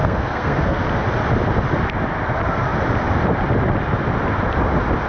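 A cave stream in spate pouring down a waterfall pitch: a loud, steady rush of falling water.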